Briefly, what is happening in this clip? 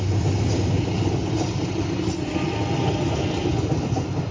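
A train passing close by on the track at a railway level crossing.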